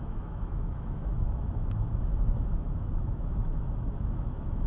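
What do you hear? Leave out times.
Car driving at speed, heard inside the cabin: steady road and tyre noise under a low engine hum.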